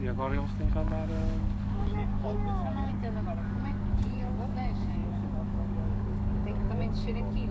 Zuschauerstimmen und startende Flugzeuge.
Audience voices and starting airplanes.